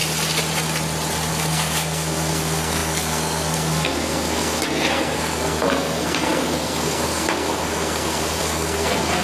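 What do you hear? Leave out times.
Cashew nuts frying in hot oil in a large iron kadai, sizzling as they are poured in and stirred with a slotted metal ladle, with a few sharp clicks of the ladle against the pan. A steady low hum runs underneath.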